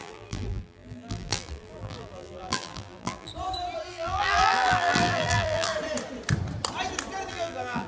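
Badminton rally in a large gym: sharp, separate clicks of racket strings hitting the shuttlecock, along with footfalls on the wooden floor. A voice calls out for a couple of seconds midway.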